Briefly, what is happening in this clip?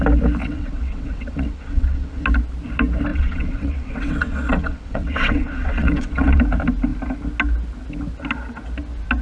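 Small wooden sailing dinghy under way: water moving along the hull over a steady low rumble, with scattered clicks and knocks from gear and a person shifting about in the boat.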